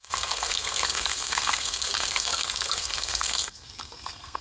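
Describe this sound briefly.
Chicken pieces deep-frying in hot oil in a kadhai: a steady sizzle full of sharp crackles and pops. The sizzle jumps louder or quieter at a few abrupt cuts.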